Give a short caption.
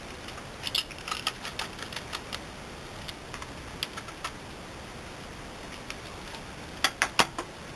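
Clicks, taps and light knocks of plastic and sheet-metal parts being handled and pried apart as a video projector is taken apart by hand.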